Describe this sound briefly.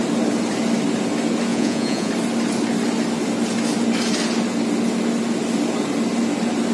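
Passenger train coaches rolling slowly past along a station platform.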